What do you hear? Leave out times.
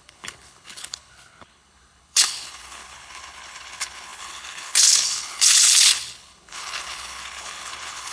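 Aerosol can of shaving foam spraying onto glitter.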